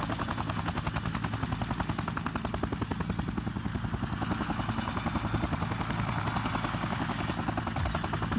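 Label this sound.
chopping sound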